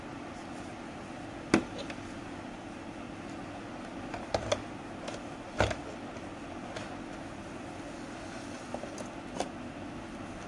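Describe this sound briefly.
Scattered clicks and knocks of an electric Turkish coffee machine and its coffee pot being handled.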